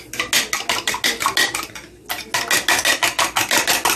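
Fork whisking eggs in a bowl: rapid clicking strokes against the bowl, breaking off briefly about two seconds in and then going on faster.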